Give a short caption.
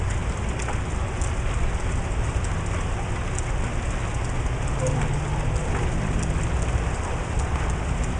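Steady rain falling and pattering on surfaces, many small drop ticks over a continuous hiss, with a low rumble underneath.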